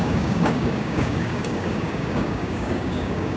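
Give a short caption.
Passenger train rolling along the track, heard from aboard: a steady rumble with a few sharp clicks from the wheels.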